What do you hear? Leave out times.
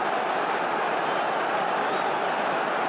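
Football stadium crowd noise, a steady, even wash of many voices with no single sound standing out.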